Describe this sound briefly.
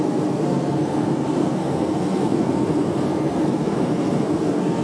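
Steady cabin noise of a Boeing 757-200 in flight: an even, constant rush of jet engines and airflow, heard from inside the cabin.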